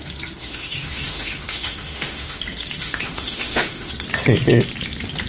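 Sausages frying in hot oil in frying pans on a gas stove: a steady crackling sizzle, with plastic spatulas working in the pans. A brief louder sound cuts in about three-quarters of the way through.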